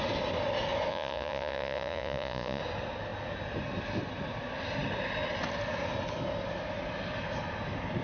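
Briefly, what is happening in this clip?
Claas Jaguar 970 self-propelled forage harvester with its Direct Disc header cutting and chopping whole-crop triticale for silage and blowing it into a trailer: a steady machine drone with a held pitched hum.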